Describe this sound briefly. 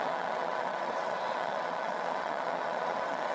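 A radio-controlled model Scania truck's onboard sound module running a steady diesel truck engine sound through a small speaker, with almost no deep bass.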